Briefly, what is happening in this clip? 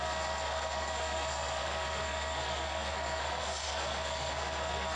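CFR class 64 diesel-electric locomotive idling at a standstill.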